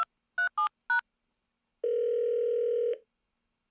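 A telephone call being placed: four quick keypad tones as digits are dialled, then the ringback tone of the line ringing at the other end, a steady tone about a second long that starts again near the end.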